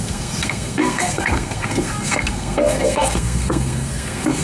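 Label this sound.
rolling pin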